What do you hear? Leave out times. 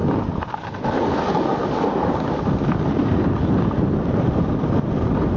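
Wind buffeting the camera microphone on a fast snowboard run downhill, a continuous loud rushing, mixed with the hiss and scrape of a snowboard sliding over packed snow.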